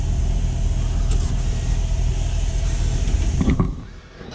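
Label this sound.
scooter engine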